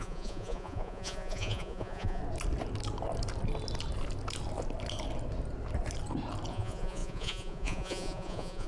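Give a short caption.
Close-up chewing and biting of rice and curry eaten by hand, with frequent irregular wet clicks and small crunches.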